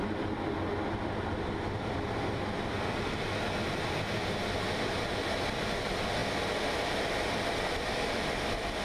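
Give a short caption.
Loud, steady rush of air over the canopy of an unpowered MDM-1 Fox aerobatic glider, heard from inside the cockpit in flight.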